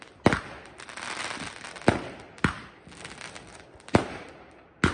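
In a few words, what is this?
fireworks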